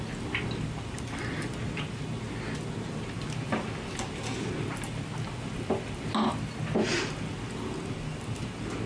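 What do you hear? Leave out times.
Wood fire crackling in an open hearth, with a fork working at pie on a metal plate.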